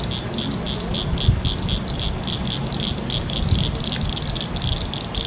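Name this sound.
animal call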